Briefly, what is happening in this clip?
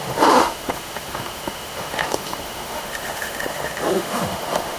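Footsteps on a rocky trail: irregular scuffs and clicks of shoes on rock and grit.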